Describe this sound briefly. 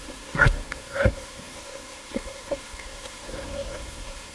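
Muffled underwater sound picked up through a camera housing: irregular knocks and clicks from the diver's gear and handling, over a faint steady hum.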